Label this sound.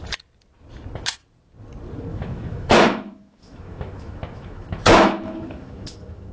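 pistol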